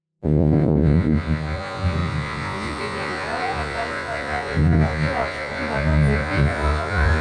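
Dead silence for under a second, then outdoor ambience: a low, uneven rumble that surges about half a second in and again about four and a half seconds in, with a vehicle nearby and indistinct voices in the background.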